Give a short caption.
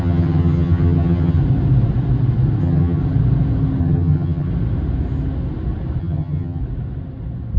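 AeroTherm tunnel car-wash dryers blowing, heard from inside the car as it rolls out of the tunnel.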